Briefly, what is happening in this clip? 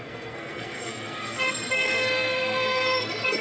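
Manx Electric Railway No. 34, a diesel-converted works locomotive, sounds two long horn blasts as it approaches over the low running of its engine.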